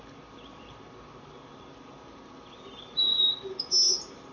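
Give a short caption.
Yellow-browed sparrow singing.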